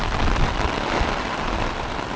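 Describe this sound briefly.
Heavy rain falling steadily on pavement and parked cars, a dense, even hiss.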